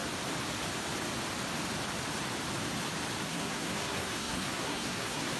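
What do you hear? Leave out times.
Stream water rushing and churning over boulders in a small whitewater cascade, a steady unbroken rush.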